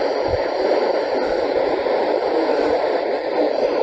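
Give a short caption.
CB radio receiver hissing with steady static from its speaker while listening on the band, which is full of noise and sideband.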